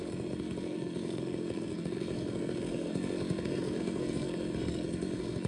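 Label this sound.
chainsaw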